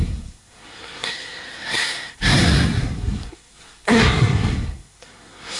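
Breath and rustling close to a headset microphone as the wearer moves about: three noisy bursts about a second long, with quieter gaps between.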